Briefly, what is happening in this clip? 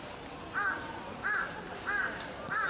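A crow cawing in a steady series.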